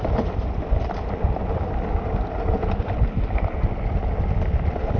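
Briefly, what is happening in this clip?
Specialized Turbo Levo electric mountain bike riding fast over a dirt forest trail: tyres rolling on packed dirt with wind buffeting the microphone, and scattered knocks and rattles from the bike over bumps.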